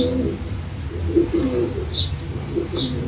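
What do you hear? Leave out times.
A dove cooing faintly in repeated short phrases.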